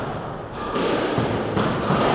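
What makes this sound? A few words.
squash ball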